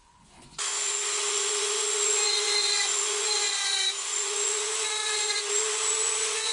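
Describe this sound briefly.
Handheld rotary tool with a small bit running at high speed against the rusty steel of the scissors' pivot, a steady whine with a hiss over it, its pitch creeping slightly higher.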